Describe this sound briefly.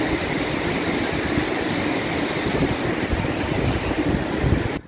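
Steady, loud rushing roar of a mud-laden flooded river, with wind buffeting the microphone.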